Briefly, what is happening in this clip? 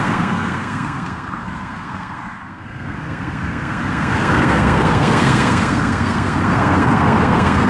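Non-electric (petrol and diesel) road vehicles passing one after another on a wet road, each swelling and fading as it goes by, with engine noise and tyre hiss on the wet surface.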